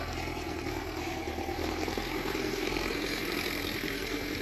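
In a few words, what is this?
tractor engine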